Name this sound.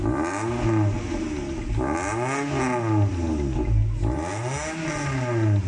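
car exhaust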